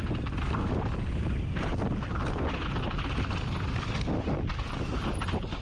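Mountain bike descending a rough dirt trail at speed: wind noise on the microphone, tyres rolling over dirt and rock, and a constant chatter of small knocks and rattles from the bike over the rough ground.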